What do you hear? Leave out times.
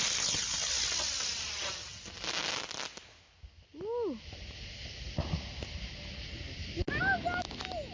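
Ground firework going off.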